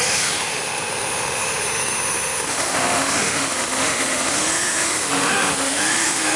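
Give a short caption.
Cub Cadet string trimmer running while cutting grass, its pitch rising and falling again and again as the throttle is worked.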